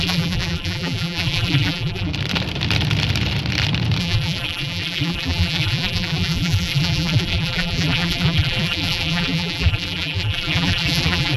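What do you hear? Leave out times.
Rain falling on a car's roof and windshield, heard from inside the car as a steady, dense patter with a low rumble underneath.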